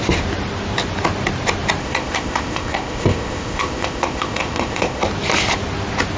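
Quick light taps, irregular and up to about four a second, with two short brushing rubs, one near the start and one about five seconds in.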